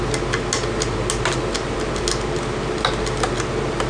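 Irregular small clicks and ticks of a screwdriver backing the short screws out of a 2.5-inch hard drive's metal caddy, with a few sharper clicks, over a faint steady hum.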